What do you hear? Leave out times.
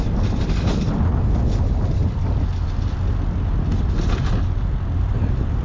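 Steady wind rumble on the microphone and road noise from a bicycle riding at speed.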